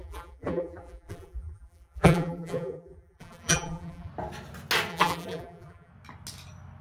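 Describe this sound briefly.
Screwdriver and hand tools clinking, tapping and scraping on a rusty steel fuel tank: a scattered series of metallic knocks.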